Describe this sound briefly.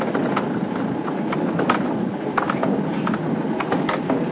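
Mahindra Bolero pickup driving over a rough, stony dirt track, heard from inside the cab: steady engine and road noise with frequent sharp knocks and rattles as the body jolts over ruts and stones.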